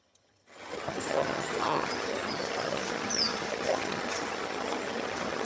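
Taiga forest ambience: a steady rustling noise that starts about half a second in, with a few short high chirps, the loudest a quick falling chirp near the middle.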